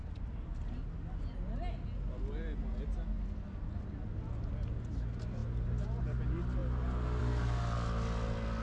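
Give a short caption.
Street ambience with a car passing on the road alongside.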